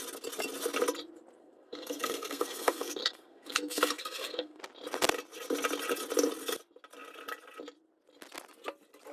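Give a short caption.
Scrubbing inside an empty metal fuel tank through its pump opening to break loose the gummy residue left by years-old fuel: rapid bursts of rasping scrubbing with knocks.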